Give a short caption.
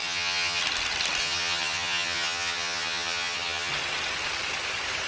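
Steam donkey engine working with a steady hiss of steam.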